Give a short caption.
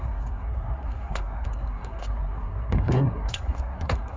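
Light clicks of a plastic-and-metal seat belt extender arm and needle-nose pliers being handled.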